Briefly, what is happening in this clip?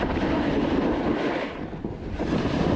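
Snowboard sliding and carving over tracked snow.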